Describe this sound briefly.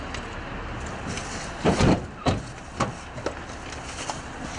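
Car doors and bodywork knocking and thudding as a parked car is searched, over a steady background hum.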